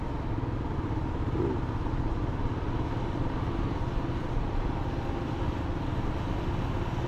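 Motorcycle running steadily at cruising speed, its engine rumble mixed with wind and road noise, heard from the rider's own bike.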